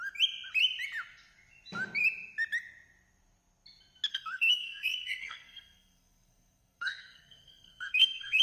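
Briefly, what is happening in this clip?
Cockatiel singing.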